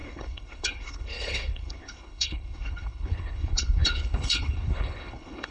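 Footsteps scuffing and scraping over rock, with sharp metallic clinks from a brass kettle and other gear swinging on the packs. The loudest clinks cluster about three and a half seconds in. A low rumble runs underneath.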